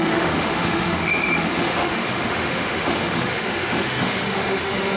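Bakerloo line 1972 Stock tube train running slowly along the platform: a steady rumble with a few wheel clicks over rail joints.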